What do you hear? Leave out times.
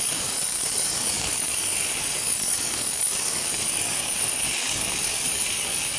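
Soda blasting nozzle hissing steadily as compressed air drives baking-soda media against an aluminum boat hull, stripping the paint. A high whistle rides on top of the hiss and wavers briefly a few times.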